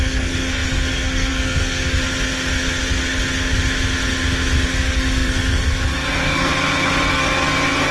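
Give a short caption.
Evinrude 200 outboard motor running at planing speed: a steady engine whine over wind buffeting the microphone and the rush of water from the wake.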